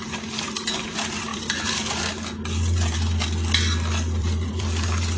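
Metal spoon stirring coconut milk in a metal bowl, scraping and lightly clinking against the sides as the sugar and salt are stirred in to dissolve. A low steady hum comes in about two and a half seconds in.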